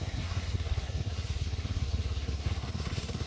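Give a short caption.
An engine running steadily at idle, with a fast, even firing beat.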